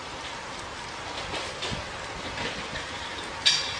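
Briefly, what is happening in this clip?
Steady background hiss with a few light clicks.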